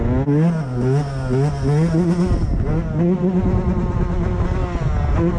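Dirt bike engine revving up and down repeatedly, its pitch rising and falling every second or so.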